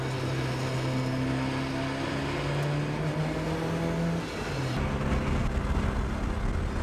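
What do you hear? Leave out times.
Car engine droning steadily at motorway cruise, heard inside the cabin of a K20-turbo Ford Escort. After a cut, convoy cars run on the motorway: an engine revs up with a rising pitch.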